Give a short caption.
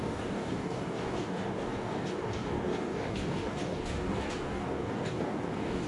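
Whole tuna thudding down a metal chute and splashing one after another into a fish hold full of chilled water. Behind them runs the steady hum and rattling clatter of the deck conveyor machinery.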